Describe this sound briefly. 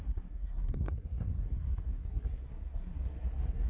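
Freight train rolling past: a BNSF rear distributed-power diesel locomotive and covered hopper cars, giving a steady deep rumble with wheel clatter and a few louder clanks. Heard from a car driving alongside the train.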